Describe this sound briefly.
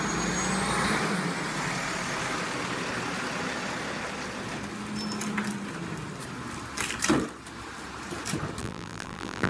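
Diesel rear-loader garbage truck, a Leach body on a Crane Carrier chassis, running in place while plastic garbage carts bang against the back of the hopper.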